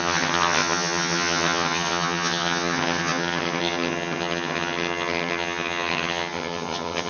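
HO-scale model train running along the track, heard from a camera car riding in the train: a steady rolling rumble of small metal wheels on rail with a low motor hum, and a few sharp clicks near the end.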